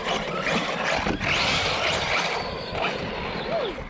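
Arrma Outcast 6S RC monster truck's brushless electric motor whining up and down in pitch as it is throttled over sand. There is a sharp thump about a second in.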